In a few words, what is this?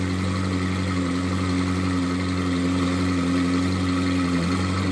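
car engine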